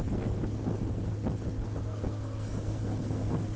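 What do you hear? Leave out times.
Yamaha Enduro outboard motor running at a steady cruising speed, a constant low drone.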